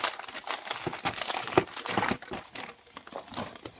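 Newspaper and cardboard packaging crinkling and rustling under hands handling a toner cartridge, in a run of irregular crackles.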